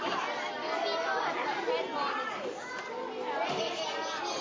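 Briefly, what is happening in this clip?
A group of children talking over one another in lively chatter, several voices overlapping throughout.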